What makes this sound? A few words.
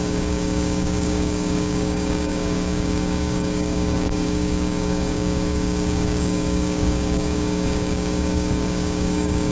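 tape hum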